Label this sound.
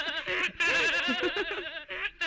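laughter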